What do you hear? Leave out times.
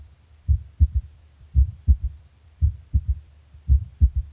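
Recorded heart sounds as heard through a stethoscope, with a third heart sound (S3).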